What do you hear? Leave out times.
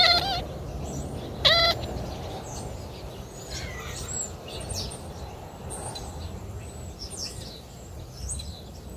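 Small birds chirping outside, and a house cat chirping back at them, the excited call cats make when watching prey.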